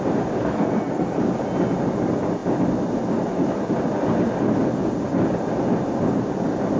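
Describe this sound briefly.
Large football stadium crowd cheering as the home team takes the field, a dense steady roar of many voices, heard through a TV broadcast.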